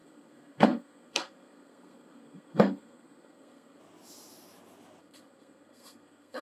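Wooden cabinet door on concealed (European-style) hinges being shut and opened by hand: two loud knocks as the door closes against the cabinet, about a second and about two and a half seconds in, with a sharper click between them and lighter clicks afterwards.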